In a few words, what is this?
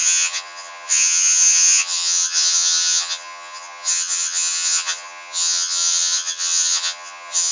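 drill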